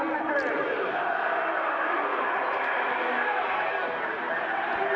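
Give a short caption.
Football stadium crowd cheering and chanting in celebration of a goal, a steady din of many voices.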